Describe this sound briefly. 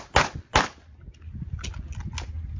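Pistol shots fired in quick pairs and short strings, about a dozen in all.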